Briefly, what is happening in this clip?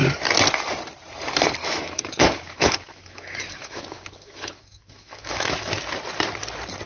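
Cauliflower leaves and stalks being snapped and torn off by hand during harvest, a run of sharp, crisp snaps and crackles.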